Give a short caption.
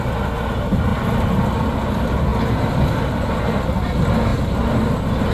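Ruston 48 diesel shunting locomotive's engine running steadily.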